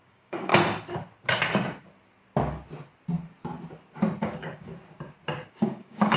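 Wooden bed-slat offcuts knocking and scraping against the panels of a melamine particleboard cabinet as they are handled into place: a string of about ten short knocks and scrapes, the loudest about half a second in and near the end.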